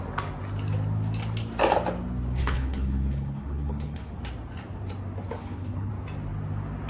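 Metal parts of a car differential clinking and knocking as the gear carrier is handled and fitted into its housing, scattered knocks with the loudest about two seconds in. A steady low hum runs underneath.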